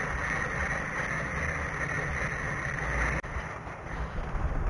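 Steady wind noise on the microphone, with a sudden short break about three and a half seconds in.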